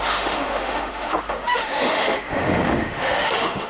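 Trekking poles and feet knocking and clattering on a wooden deck while a person settles into a chair, with a few sharp knocks and a stretch of rustling movement.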